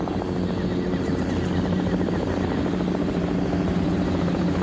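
Helicopter running steadily: a continuous low mechanical drone with rapid, even pulsing.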